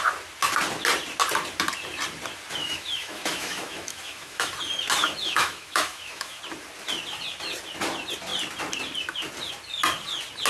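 Metal spoons clinking and scraping against plates in quick irregular taps as children eat, with birds calling in short chirps in the background.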